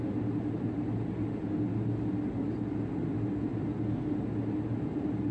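Steady airliner cabin noise: engine and airflow drone with a constant low hum.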